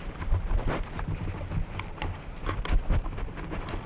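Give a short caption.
Coatis right at the trail camera, nosing against it: irregular scratches, knocks and rustling in the leaf litter.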